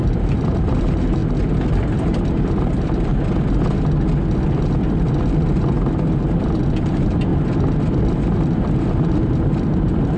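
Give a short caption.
A car driving at a steady cruise, heard from inside the cabin: a continuous low rumble of engine and tyre road noise.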